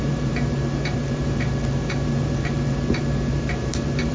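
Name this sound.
clock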